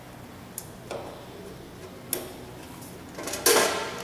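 A few short metallic clicks of a screwdriver working screws inside a bread maker's aluminium baking container. About three and a half seconds in, a louder clatter with a short ring as the metal container is lifted free of the base plate.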